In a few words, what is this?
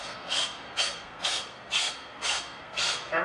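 breathing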